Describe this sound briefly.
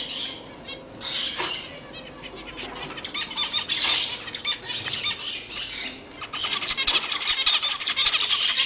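A group of caged zebra finches calling in short, repeated bursts.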